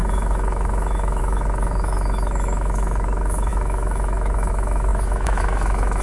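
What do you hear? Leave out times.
Steady low rumble of a vehicle's engine idling while stopped, heard from inside the cab, with faint passing traffic outside.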